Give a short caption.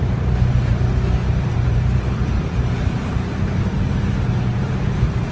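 Canadian Pacific freight train's boxcars rolling past, steel wheels on the rails making a steady low rumble.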